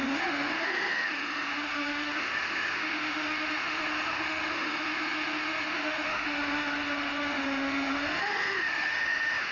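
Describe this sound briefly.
FPV quadcopter's brushless motors whining.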